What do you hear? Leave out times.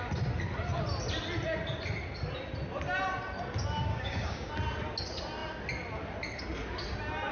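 A basketball being dribbled on a hardwood gym floor, repeated thumps under the indistinct voices of spectators and players echoing in the gym.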